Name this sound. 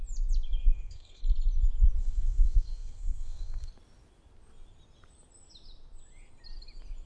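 birds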